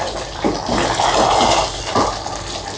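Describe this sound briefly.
Wooden spatula stirring a thick, wet mix of chicken and yogurt-and-cream masala in a nonstick kadai, giving uneven wet scraping swishes with a few light knocks against the pan.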